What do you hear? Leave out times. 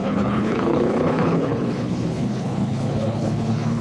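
Supercar engines, Lamborghini Aventadors among them, passing one after another at low speed. Each engine note rises and falls as the car revs and goes by.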